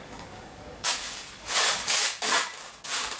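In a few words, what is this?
drill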